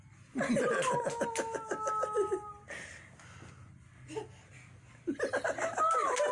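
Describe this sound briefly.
Laughter in two bursts, rapid pulsed ha-ha sounds.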